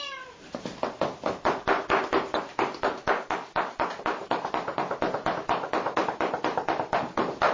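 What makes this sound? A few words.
cat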